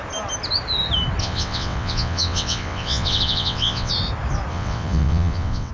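A songbird singing a varied phrase of chirps and whistled slides, with a fast trill about three seconds in, over a steady low rumble.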